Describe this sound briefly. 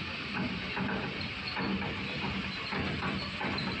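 Ship's diesel engine running as the cargo barge gets under way, with a steady rhythmic chugging knock and a hiss.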